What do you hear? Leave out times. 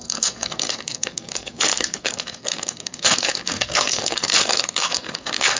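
Cellophane wrapper of a trading-card cello pack being torn open and crinkled.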